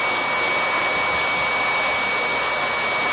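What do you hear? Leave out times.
Loud, steady whoosh of an electric air-moving machine, such as a grooming dryer or blower, with a thin steady high whine.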